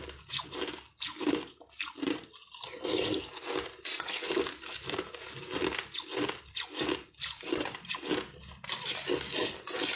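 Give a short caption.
Chunks of sweet coloured ice crunched and chewed close to the microphone, in quick, irregular crunches that run on without a break.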